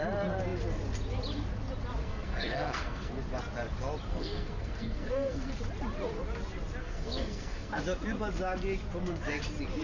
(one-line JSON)
{"title": "Maybachufer, weekly market - market walking", "date": "2019-05-07 15:10:00", "description": "Maybachufer market walk, spring Tuesday, sunny but nor warm, rather quiet market, i.e. not so much sellers shouting.\nfield radio - an ongoing experiment and exploration of affective geographies and new practices in sound art and radio.\n(Tascam iXJ2/iPhoneSE, Primo EM172)", "latitude": "52.49", "longitude": "13.42", "altitude": "38", "timezone": "Europe/Berlin"}